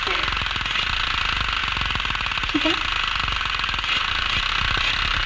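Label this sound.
gunfire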